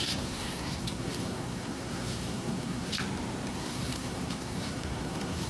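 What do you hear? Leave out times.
Scattered small clicks and light rustles of hand beadwork: a needle picking tiny seed beads off a plastic plate and thread being drawn through, about a dozen soft ticks spread irregularly.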